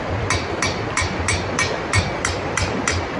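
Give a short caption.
Orange mallet tapping a tent stake into the ground.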